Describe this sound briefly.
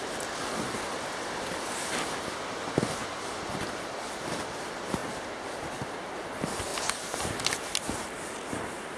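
Shallow creek water running over rocks between ice and snow, a steady rushing noise.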